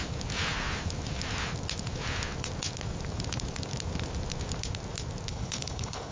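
Wood fire crackling in a hearth: irregular sharp pops and snaps over a low steady rumble.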